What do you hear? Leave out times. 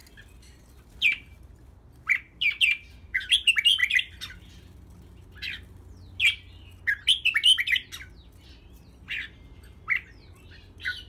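Red-whiskered bulbul singing.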